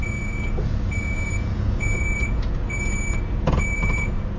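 A lorry's reversing alarm beeps steadily about once a second over the low running of a lorry engine: an 18-tonne lorry shunting back into the parking bay alongside.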